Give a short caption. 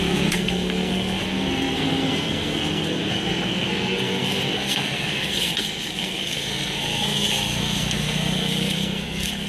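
Road traffic passing close by, engine notes rising and falling as vehicles go by. Now and then a sharp knock of a cleaver chopping on a cutting board cuts through.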